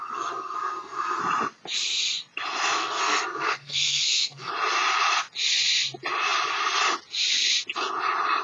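A large latex figure balloon being blown up by mouth: sharp breaths drawn in alternate with long puffs blown into the balloon's neck, a regular cycle about every one and a half to two seconds.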